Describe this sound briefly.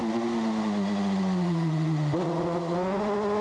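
Super buggy's engine heard onboard, revving hard and dropping back again and again as the car accelerates, lifts and brakes through the corners, its pitch sweeping up and falling many times.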